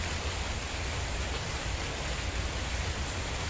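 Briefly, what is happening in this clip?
Steady rain falling on a tiled courtyard and garden plants, an even hiss with a low rumble beneath it.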